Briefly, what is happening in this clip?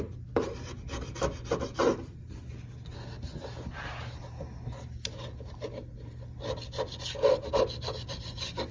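Handheld metal scraper shaving raised MDF fibres flush around screw holes in a CNC wasteboard. It goes in repeated, irregular scraping strokes.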